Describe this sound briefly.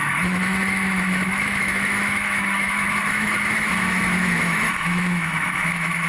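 Formula Sheane racing car's Rover 1800cc four-cylinder engine at race speed, heard onboard over steady wind noise.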